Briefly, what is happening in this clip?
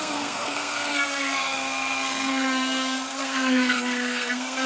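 Ryobi electric router running and cutting into pine, routing out a recess in the back of a clock blank: a steady high motor whine whose pitch dips several times and recovers as the bit bites into the wood.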